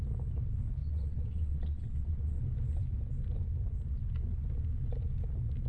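Loud, steady low rumble of a MERIDA mountain bike ride on a paved path: wind buffeting the microphone mixed with tyre roll on the asphalt, with small scattered clicks and rattles from the bike.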